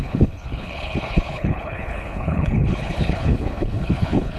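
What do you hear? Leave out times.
Chetra T-20 crawler bulldozer's diesel engine working under load as it pushes soil with its blade, with steady knocking and clatter from its tracks.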